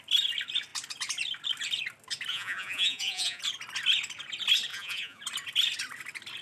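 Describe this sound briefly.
A flock of budgerigars chattering and chirping nonstop, many birds at once, the loudness rising and falling unevenly.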